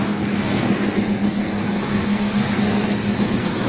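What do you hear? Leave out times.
Speedboat outboard engines running at speed with a steady droning hum, under gusts of wind on the microphone and rushing water.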